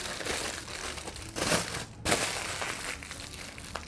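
Aluminium foil crinkling and crumpling as it is wrapped around the bagged stem ends of a hand-tied bouquet, with a louder crunch just under two seconds in and a brief pause after it.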